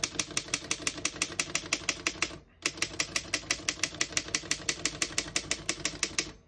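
1928 Underwood No. 5 manual typewriter being typed on quickly: an even rattle of key strikes, about seven a second, broken by two short pauses.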